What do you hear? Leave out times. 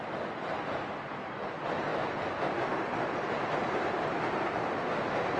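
New York City Subway 7 local train passing on an elevated steel structure, with a dense rumble and rattle of wheels on rail.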